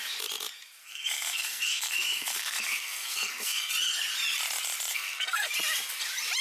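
Busy indoor airsoft play: scattered clicks and snaps with repeated short, high squeaks that rise and fall, echoing in a large hall.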